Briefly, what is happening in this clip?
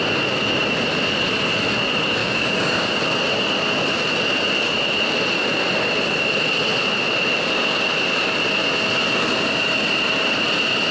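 F-16 fighter jet engines idling on the flight line: a steady jet whine with a piercing high tone over a rush of exhaust.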